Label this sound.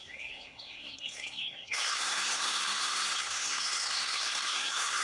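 flour grinder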